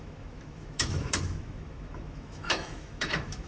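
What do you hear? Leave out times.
Socket wrench tightening an M12 bolt on an aluminium busbar clamp connector, working hard against it: scattered sharp metallic clicks and knocks, some in small clusters, over a steady low hum.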